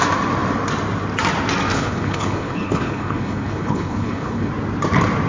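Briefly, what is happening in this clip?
Badminton rackets striking the shuttlecock during a rally: about four sharp, irregularly spaced hits, over a steady low hum.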